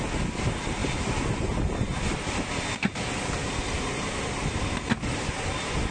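Steady running noise of an aerosol can dome making line, with two sharp clicks about two and a half and four and a half seconds in.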